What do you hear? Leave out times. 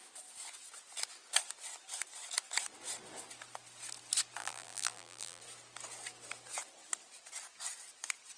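Plastic parts of a Canon EF 50mm f/1.8 II lens being handled and worked into place by hand: a faint, irregular run of many small clicks and ticks.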